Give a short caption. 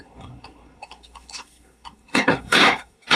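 Light mechanical clicks and rattles from a Princess 300 portable typewriter.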